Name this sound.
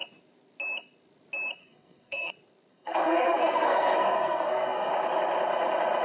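RC truck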